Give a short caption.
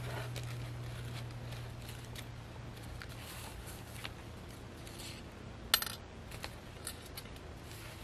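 Handling of a thick hand-bound paper journal: scattered sharp clicks and light taps as it is turned over and its pages and clips knock together, over a steady low hum.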